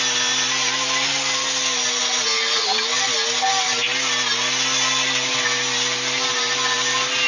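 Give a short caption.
Angle grinder running with a paint-removal disc, grinding rust and old paint off steel.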